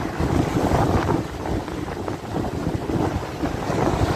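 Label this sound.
sea waves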